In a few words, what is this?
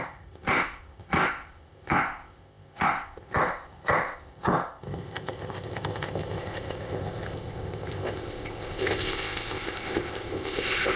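chopping and frying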